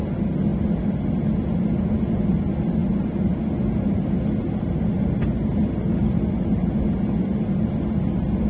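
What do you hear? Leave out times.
Steady airliner cabin noise from the engines during taxiing.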